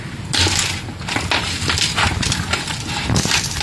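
Raw fish being handled in a plastic bowl: a sharp knock about half a second in, then scattered light taps and rustles, with another louder knock near the end before the sound cuts off.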